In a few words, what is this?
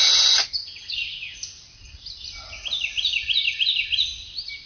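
hydraulic pump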